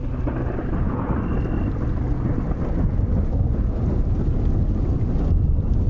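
Rain falling steadily with a low, rolling rumble of thunder.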